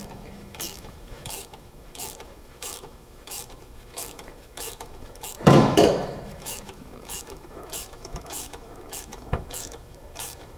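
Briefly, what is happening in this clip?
Hand socket ratchet clicking in a steady run of quick strokes while a nut on the turbo outlet-to-downpipe clamp is tightened.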